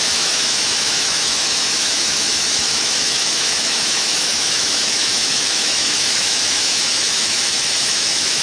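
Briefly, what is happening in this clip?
Large diamond-segment circular blade of a QSQ-2200/2500 multiblade block cutter sawing through a stone block under a water spray. It makes a loud, steady rush of noise with a strong high-pitched edge.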